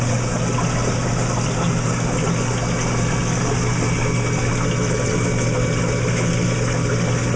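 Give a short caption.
Reef aquarium's water circulation: a steady trickle of running water over an even low hum.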